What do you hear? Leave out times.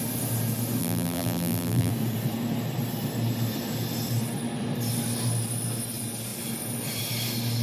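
Empty intermodal container flat wagons of a freight train rolling past, with a steady noise of wheels running on the rails.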